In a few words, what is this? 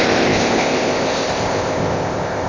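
ocean waves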